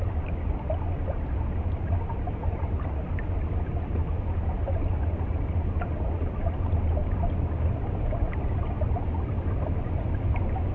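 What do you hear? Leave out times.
Shallow stream running over stones, a steady rush of water with small scattered splashes and drips.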